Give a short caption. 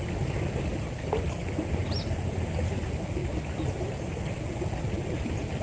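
Steady rush of river water flowing over stones.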